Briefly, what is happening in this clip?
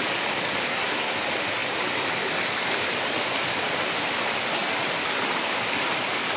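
Small forest stream rushing and splashing over rocks in little cascades.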